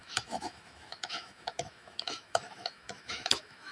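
A stylus tapping and scratching on a tablet screen while handwriting: a faint string of irregular sharp clicks, about three a second.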